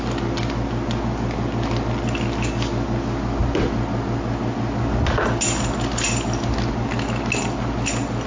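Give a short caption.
Small steel engine parts being handled on a workbench, clinking and clattering several times.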